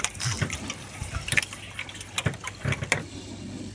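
Water lapping and sloshing against the side of a small outrigger fishing boat, with scattered small knocks and clicks from handling the line on board.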